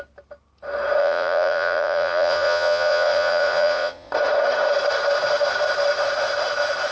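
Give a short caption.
Electric drill spinning a valve against its seat in a cylinder head for valve lapping, its motor whining steadily at one pitch. The drill stops briefly a few times and starts again.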